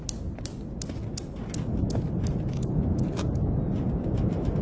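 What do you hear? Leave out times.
Newton's cradle clacking.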